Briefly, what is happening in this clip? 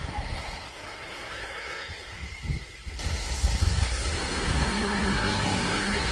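Radio-controlled Whippit 2 autogyro flying.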